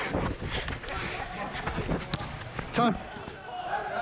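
Indoor five-a-side soccer on artificial turf: a run of thuds from running footfalls and ball contacts, with a laugh at the start and a shout about three seconds in.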